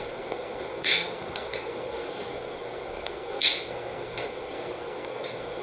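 Side cutters snipping through the blue outer sheath of a network cable: two sharp snaps about two and a half seconds apart, with a few faint handling clicks between.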